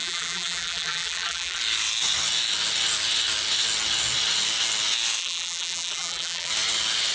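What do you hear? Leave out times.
Electric microneedling pen buzzing steadily as it is worked over the skin.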